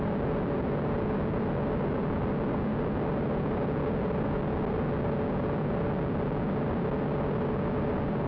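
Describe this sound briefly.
Small jet aircraft's engine heard from on board, a steady unchanging drone with a hum of two held tones over rushing airflow noise, as in level cruise.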